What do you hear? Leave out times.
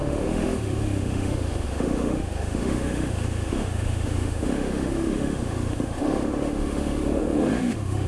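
Yamaha YZ250FX dirt bike's 250cc four-stroke single-cylinder engine, revving up and backing off over and over while it is ridden along a bumpy woods trail.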